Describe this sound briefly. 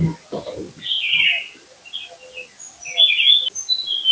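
Small birds chirping faintly in short, scattered high calls.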